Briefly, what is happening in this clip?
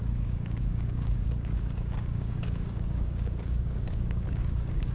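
Motorcycle engine running at low speed with a steady low thrum, with scattered light ticks over it.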